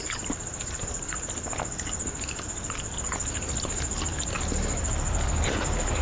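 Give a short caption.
Fingers mixing rice and curry on a steel plate, with small wet squishes and clicks.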